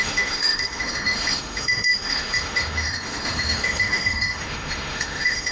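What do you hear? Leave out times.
Small bell on a pointing dog's collar jingling irregularly as the dog moves through tall dry grass, in quick uneven clusters of tinkles.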